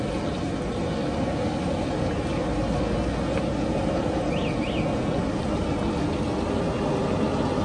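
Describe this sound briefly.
Skewered food deep-frying in a wok of hot oil: a steady bubbling sizzle with a low rumble underneath.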